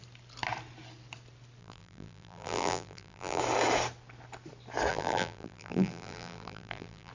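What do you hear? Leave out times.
A person slurping ramen noodles off chopsticks.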